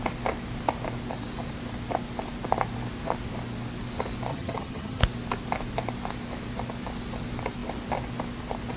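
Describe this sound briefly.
Pet rabbit chewing and crunching oat treats from a plate: a quick, irregular run of small crisp clicks and crunches, over a steady low hum.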